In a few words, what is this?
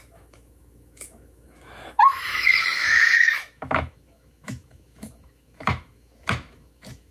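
girl crying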